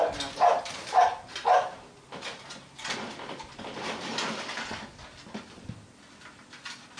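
A dog barking four times in quick succession with short, high yelps, followed by softer scraping and rustling as a plastic box is slid down off a cage top.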